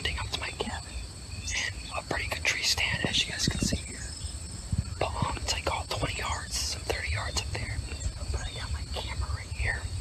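A young man whispering in short, breathy phrases.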